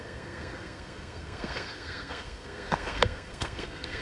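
Footsteps scuffing over bare sandy earth as someone walks with the camera, a few soft steps and scrapes in the second half over a faint steady outdoor background.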